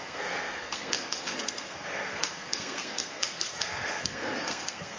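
Scattered sharp clicks and snaps of airsoft gunfire and BBs striking around the field, coming irregularly, over a steady outdoor hiss.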